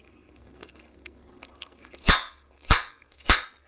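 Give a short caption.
Chewing gum snapped and popped in the mouth close to the microphone, making sharp cracks. They come in runs.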